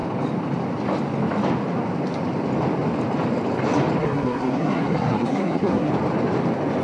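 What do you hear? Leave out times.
Miniature joy train running on its small track, growing steadily louder as it approaches and its locomotive passes close by, with a few sharp clicks along the way.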